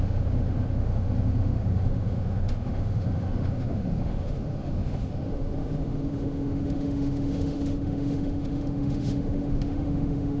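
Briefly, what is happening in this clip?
Hino P11C inline-six diesel of a 2001 Hino Blue Ribbon City non-step bus (KL-HU2PPEE) running as the bus drives, heard from inside the cabin with a window half open.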